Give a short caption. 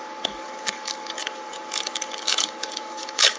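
Trading cards handled and flipped through by hand: scattered rustles and light card-on-card clicks.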